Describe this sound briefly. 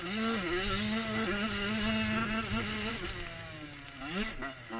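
Yamaha YZ 85 two-stroke motocross engine under way.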